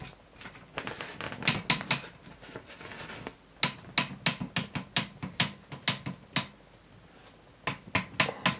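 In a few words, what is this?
light stand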